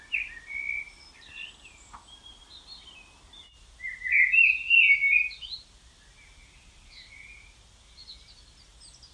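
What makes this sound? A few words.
bird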